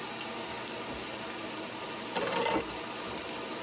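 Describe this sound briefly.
Golden-browned onions and garlic-ginger paste sizzling steadily in oil in a nonstick wok, left unstirred over a medium flame.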